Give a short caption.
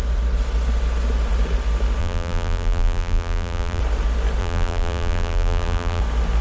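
Low steady drone of a Diamond DA40's piston engine idling, heard through the cockpit intercom recording, while the aircraft waits at the holding point.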